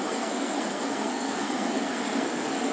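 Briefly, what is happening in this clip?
Steady background hiss of room tone, with a faint thin high whine running through it and no other sound.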